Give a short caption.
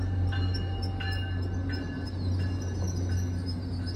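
MBTA commuter rail coaches rolling past at close range: a steady low hum and rolling noise, with high, wavering squeals from the wheels coming and going throughout.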